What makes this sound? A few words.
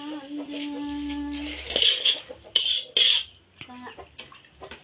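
wok scraping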